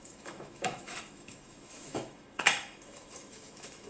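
A few short clicks and knocks of kitchen containers and utensils being handled while spices are added to a steel mixing bowl, the loudest knock about two and a half seconds in with a brief ring after it.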